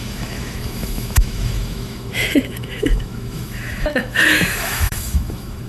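A small dog in a plush costume moving and shaking on a rug, with faint rustling, a few short pitched sounds and one sharp click about a second in.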